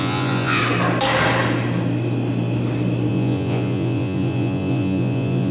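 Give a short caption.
Metal ladle scraping and clinking against a wok of stock.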